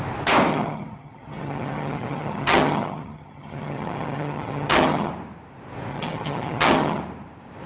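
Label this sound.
handgun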